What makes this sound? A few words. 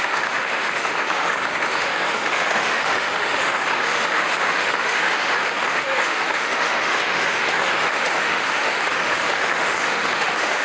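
audience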